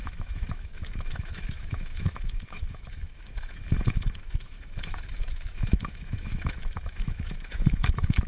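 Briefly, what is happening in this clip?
Mountain bike descending a rough, rocky dirt trail, heard through a camera on the rider: a constant low rumble of wind and tyres, broken by frequent rattles and knocks as the bike hits stones.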